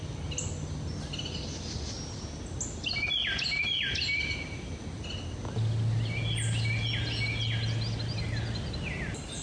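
Songbirds singing: repeated series of short, high, downward-sliding whistled notes, loudest about two and a half to four seconds in and again through the second half.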